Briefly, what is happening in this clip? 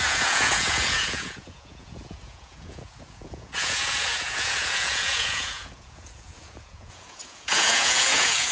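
Battery-powered 24 V cordless mini chainsaw running in three bursts while cutting brush stems.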